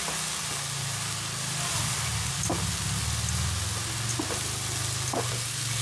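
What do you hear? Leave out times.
Silkworms sizzling as they are stir-fried in a pan, turned with chopsticks that tap against the pan a few times.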